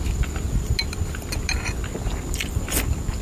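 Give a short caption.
Close-up chewing and biting of sausage: a steady run of wet mouth smacks and clicks, with a low steady rumble underneath.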